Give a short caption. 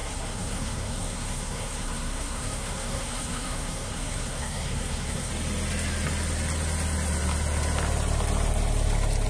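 A car engine idling steadily, with a few sharp knocks.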